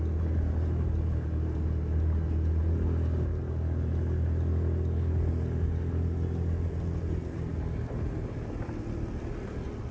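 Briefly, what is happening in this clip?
A vehicle's engine runs steadily while travelling along a road, with a low drone and road noise.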